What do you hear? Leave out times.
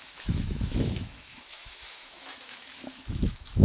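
Indistinct, muffled voices and movement in a small classroom, with scattered low thumps and a few short hissy bursts. No clear words.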